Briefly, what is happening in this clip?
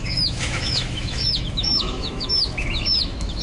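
Baby chicks and ducklings peeping.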